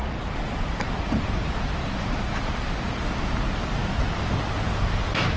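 Steady low outdoor rumble with a few faint ticks, and one sharp knock or click about five and a half seconds in.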